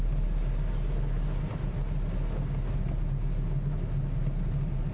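Interior noise of a Ford car driving in heavy rain on a wet road: a loud, steady low rumble of engine and tyres with rain on the body, heard from inside the cabin.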